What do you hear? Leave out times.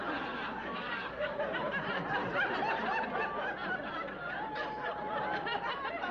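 Studio audience laughing, the laughter slowly dying down.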